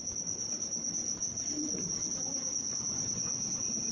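A cricket trilling in one continuous, steady high-pitched note.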